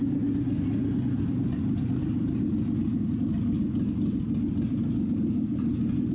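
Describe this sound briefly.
A Buick 3.8 litre V6 running on an engine stand outside the car, off a standalone wiring harness. It runs steadily.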